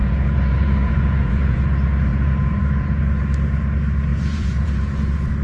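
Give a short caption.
Steady low engine rumble with a thin steady whine above it, slowly growing quieter.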